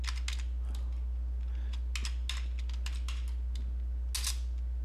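Computer keyboard typing: scattered, irregular keystrokes, the loudest a quick pair about four seconds in, over a low steady hum.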